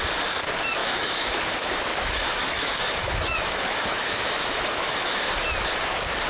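Steady hiss of wind outdoors, with low gusts buffeting the microphone now and then. Three faint, short bird chirps come through, spaced a couple of seconds apart.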